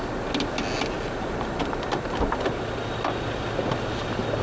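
Irregular light ticks and taps of raindrops striking the car's windscreen and body, heard from inside the cabin over a faint steady low engine hum.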